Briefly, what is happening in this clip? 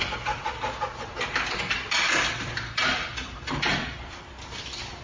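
Golden retriever's claws scrabbling and scraping on a leaning wooden slatted frame as it climbs.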